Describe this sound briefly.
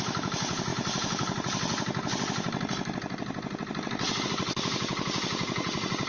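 Engine-driven rice thresher running steadily, its wire-toothed drum rattling as bundles of rice stalks are held against it and stripped of grain.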